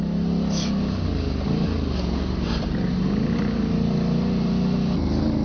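ATV engine, the V-twin of a Can-Am Renegade 1000 XXC, running steadily at trail speed, its pitch shifting a little with the throttle.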